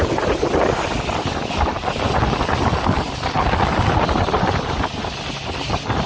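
Wind buffeting the microphone: an uneven rushing rumble with no clear tone.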